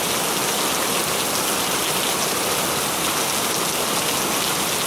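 Steady rain on a window pane: an even hiss with fine drop ticks.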